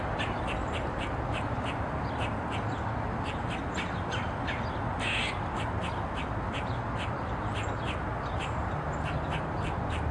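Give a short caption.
Eastern gray squirrel barking.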